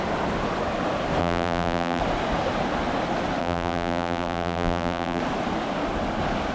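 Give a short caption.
Steady rush of river water.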